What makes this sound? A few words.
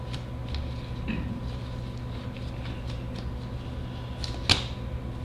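clicks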